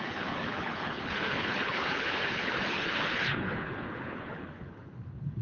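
Rain-swollen mountain torrent rushing down a rock face, a loud steady roar of falling water. The rush drops away suddenly about three and a half seconds in, leaving fainter, gusty wind buffeting on the microphone.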